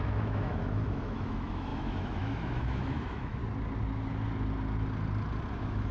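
Street traffic: road vehicles running past on the road, with a steady engine hum, and a car driving past close by near the end.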